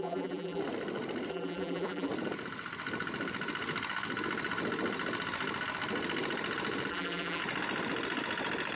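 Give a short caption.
Single-cylinder diesel engines of two-wheel walking tractors running under load, pulling trailers of rice sacks through deep sticky mud. A steady, knocking engine note, which changes abruptly a few times.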